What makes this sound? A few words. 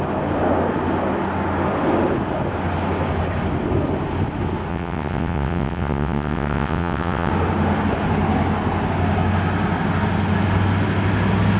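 diesel locomotive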